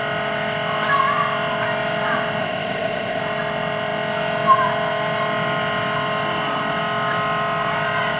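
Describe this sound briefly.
Steady electrical hum made of several fixed tones.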